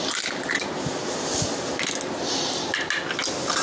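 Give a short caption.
An egg being cracked open over a stainless steel mixing bowl: scattered light clicks and clinks of shell and fingers against the metal bowl, about half a dozen in all.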